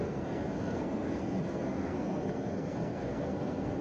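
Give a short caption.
Vintage New York City subway train running at speed, heard from inside the car: a steady, unbroken rumble of wheels on rail and the rattling car.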